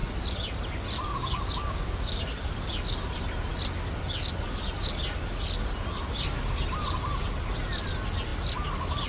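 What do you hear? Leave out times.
A flock of small birds chirping busily.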